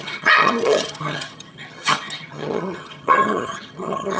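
Two Cavalier King Charles Spaniels barking in rough play: about five short, sharp barks, the loudest a little past three seconds in, with scuffling between them.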